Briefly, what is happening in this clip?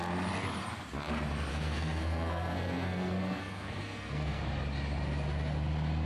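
Two semi-truck diesel engines at full throttle in a drag race, running loud with black smoke from the stacks. The pitch climbs.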